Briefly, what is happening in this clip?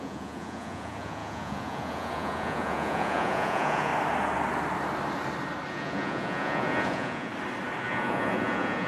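Airbus A320-214's twin CFM56 turbofan engines at climb power just after takeoff: a steady rushing jet noise with a faint whine above it, growing louder as the airliner climbs toward and over the listener.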